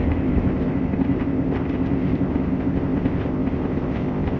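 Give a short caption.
Vehicle engine running at a steady cruise, mixed with road and wind noise, with a faint steady high whine over it.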